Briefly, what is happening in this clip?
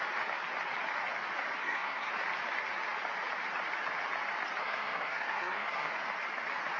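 Audience applauding.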